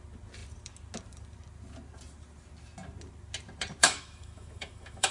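Clicks and knocks from a hand working the hotbox's metal control panel enclosure, with two sharp metallic clacks about four and five seconds in, over a steady low hum.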